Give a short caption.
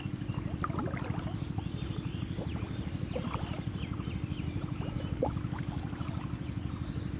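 A small engine running steadily with a fast, even pulse. Scattered short faint chirps and ticks sound above it.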